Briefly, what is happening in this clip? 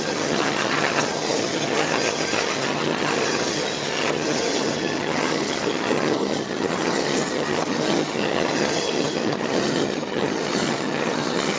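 Double-stack container well cars of a freight train rolling past at speed: a loud, steady rumble of steel wheels on rail, with frequent clacks and a steady whine running through it.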